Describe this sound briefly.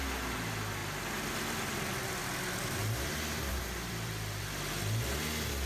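Nissan 240SX's KA24DE four-cylinder engine running in neutral.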